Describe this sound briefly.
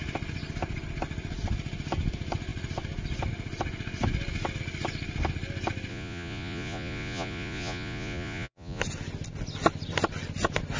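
A large kitchen knife chopping red cabbage on a wooden board.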